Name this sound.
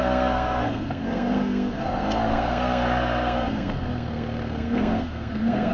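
ATV engine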